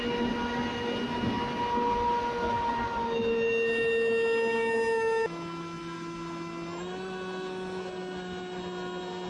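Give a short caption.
Electric motor and propeller of a ZOHD Talon GT Rebel FPV plane whining steadily at throttle, heard from the onboard camera over a rush of wind.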